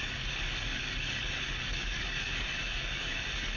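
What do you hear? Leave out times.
Suzuki DR650's single-cylinder four-stroke engine running at speed, with a steady rush of wind on the microphone.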